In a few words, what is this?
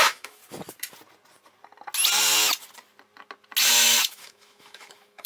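cordless drill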